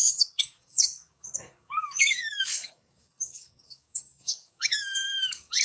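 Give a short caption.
Infant long-tailed macaque screaming.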